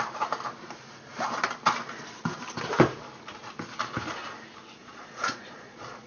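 A coil of 14-gauge aluminum craft wire being handled and pulled loose by hand: scattered light clicks and rustles as the loops shift against each other.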